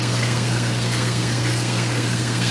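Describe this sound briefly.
Aquarium pump running with a steady low hum under circulating, trickling water, with scattered faint drips and ticks.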